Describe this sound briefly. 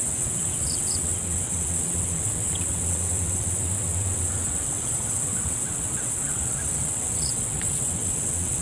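Steady chorus of crickets or other insects, a continuous high shrill with a fine pulsing texture.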